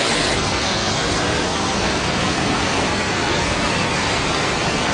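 Floodwater rushing through a street as a steady, loud hiss. About half a second in the sound changes abruptly, becoming a little quieter and duller.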